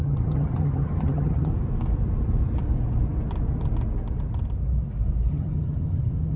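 Steady low road and engine rumble inside a moving Jeep Wrangler's cabin, starting abruptly, with a few faint clicks over it.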